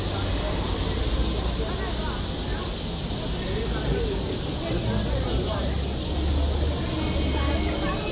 up in the tree - the same rush like at the bottom